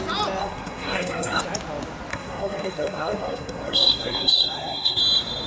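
Referee's whistle blown about three and a half seconds in, a shrill high tone in three short blasts. Players shout on the pitch throughout.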